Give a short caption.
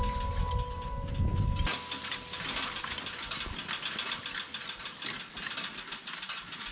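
Horse-drawn side-delivery hay rake rattling and clicking steadily as its ground-driven tine reel turns.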